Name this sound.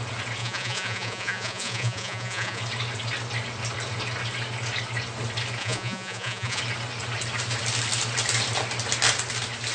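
frying sausage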